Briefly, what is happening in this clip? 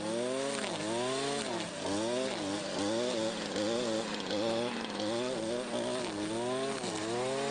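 STIHL brushcutter with a nylon-line mowing head running at high revs while cutting grass, its engine pitch rising and falling over and over as the load changes with each sweep.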